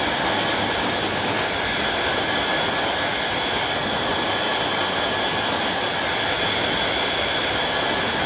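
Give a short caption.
Handheld hair dryer blowing steadily, a constant airy rush with a faint high whine.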